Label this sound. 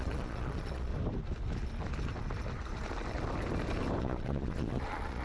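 wind noise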